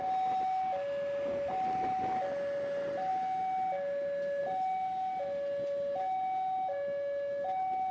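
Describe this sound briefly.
Level-crossing warning alarm sounding continuously, alternating steadily between a high and a low tone.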